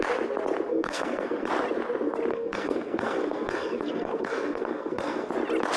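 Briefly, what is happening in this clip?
Aerial fireworks going off.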